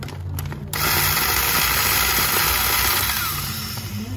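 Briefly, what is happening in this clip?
Power-Kraft electric circular saw's brushed motor switched on in three short runs.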